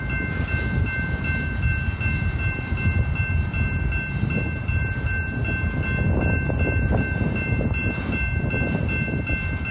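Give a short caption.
Freight train of flatcars loaded with steel pipe rolling steadily past: a continuous low rumble and rattle of wheels and cars, heavily buffeted by wind on the microphone. A steady high ringing from the grade-crossing bell runs over it.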